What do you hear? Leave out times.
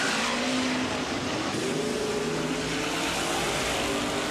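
Race car engines revving hard, their pitch rising and falling.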